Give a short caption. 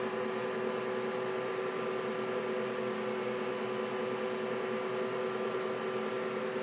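Van de Graaff generator running.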